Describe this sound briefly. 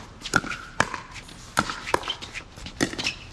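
Pickleball rally: a run of sharp, irregularly spaced pops from paddles hitting the plastic ball and the ball bouncing on the court, with short squeaks between the hits.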